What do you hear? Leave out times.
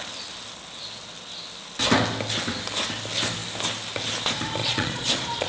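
A spatula scraping and stirring thick, sizzling coconut thirattipal in a metal kadai, with repeated scrapes and clicks against the pan.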